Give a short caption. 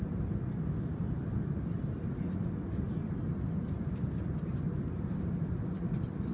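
Steady low rumble of a moving vehicle, heard from inside the cabin, with a few faint clicks.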